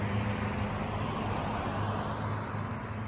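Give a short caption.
Water truck's diesel engine running at low speed with a steady low hum, under the hiss of water spraying from its front spray bar onto the road.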